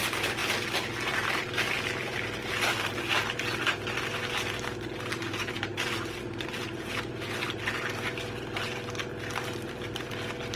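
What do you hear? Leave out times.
Aluminum foil crinkling and rustling in irregular bursts as it is folded and pressed down around a pie pan, over a steady low hum.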